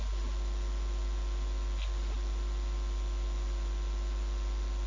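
Low, steady electrical mains hum with faint hiss from the recording system, with a couple of faint ticks about half a second and two seconds in.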